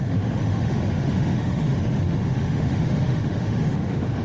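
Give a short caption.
Epsilon S solid-fuel rocket motor firing on a horizontal test stand.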